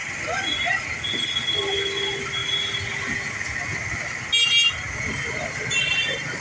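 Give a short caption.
Street traffic noise with vehicle horns tooting in short blasts about half a dozen times, over a steady background hum and distant voices.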